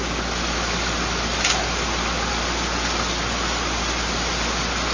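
Steady rushing background noise with one sharp click about one and a half seconds in.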